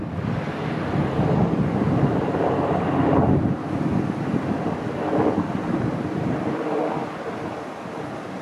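HH-60G Pave Hawk helicopter flying overhead: a rumbling rotor and engine noise that swells and fades several times.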